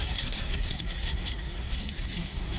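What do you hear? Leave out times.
An engine running steadily at an even pitch.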